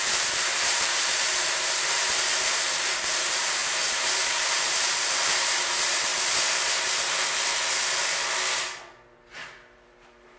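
Arc welding a bead along a steel tank's patch seam: a steady crackling hiss that cuts off sharply about nine seconds in as the arc is broken.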